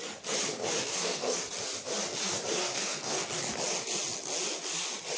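A toy car's wheels pushed quickly back and forth over a studded plastic building-brick baseplate, making a loud, rasping rattle in regular strokes of about four a second.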